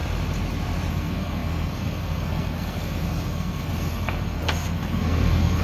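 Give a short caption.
Diesel engines of a JCB 3DX backhoe loader and a Sonalika tractor running steadily as the backhoe works.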